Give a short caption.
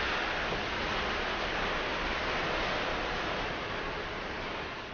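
Bundled matchsticks igniting one after another around a pan of potatoes, a loud continuous fizzing hiss of burning match heads and flame.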